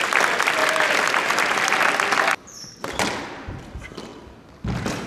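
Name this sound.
applause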